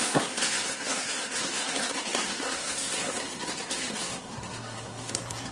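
Paper towel wrapping rustling and crinkling as hands unfold it, growing fainter over the last second or so.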